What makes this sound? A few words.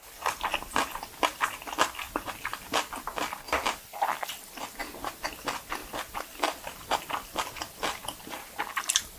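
chewing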